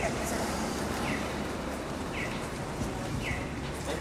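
Street noise: a steady rumble of traffic, with a short falling chirp repeating about once a second.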